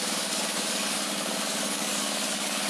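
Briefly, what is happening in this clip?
Sawmill table circular saw and its drive engine running steadily, a loud continuous mechanical drone, while boards are fed through the blade to straighten their edges.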